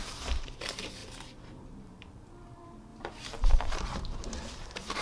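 Handling of a vinyl LP box set's record sleeves and packaging on a table: paper and cardboard rustling and sliding, with clicks in the first second and a burst of heavy thumps and rubbing a little past halfway.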